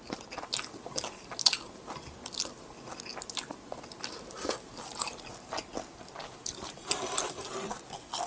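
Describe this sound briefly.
A person chewing Peyoung yakisoba instant noodles close to the microphone, with many short, sharp clicks throughout.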